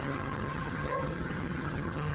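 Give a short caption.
Puppies yipping.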